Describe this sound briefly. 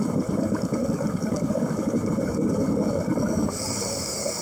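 Scuba regulator breathing heard underwater.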